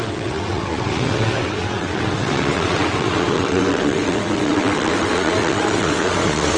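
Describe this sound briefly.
A pack of Thunder Bomber dirt-track stock cars racing on a dirt oval, engines running hard under throttle.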